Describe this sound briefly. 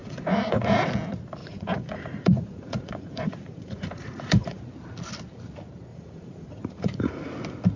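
Scattered sharp clicks and taps of clear acrylic stamps and tools being handled and set down on a stamping platform and glass mat.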